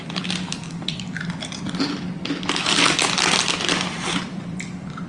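Snack bag crinkling and rustling as a handful is taken out, loudest from about two to four seconds in.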